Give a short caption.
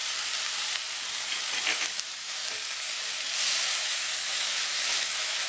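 Chopped sirukeerai (amaranth leaves) sizzling in hot oil in a metal kadai as they are stirred and wilted with a metal spatula: a steady frying hiss with a few sharp clinks and scrapes of the spatula against the pan.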